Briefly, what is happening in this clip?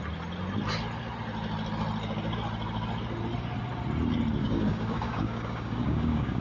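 Small crawler bulldozer's diesel engine working under load as it pushes rocky soil, its pitch rising and falling several times as the load comes on and eases.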